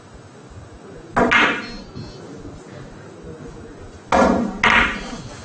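Billiard balls clacking sharply: the cue striking the cue ball and balls colliding on the table, a pair of clicks about one and a half seconds in and another louder pair about four and a half seconds in, each ringing briefly.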